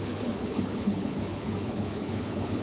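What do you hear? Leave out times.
Battenfeld corrugated HDPE pipe extrusion line running: a steady, loud machine drone with a low hum.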